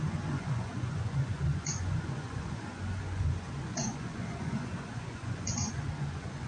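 Computer mouse button clicked three times, sharp short clicks about two seconds apart, the last a quick double click, over a faint low hum.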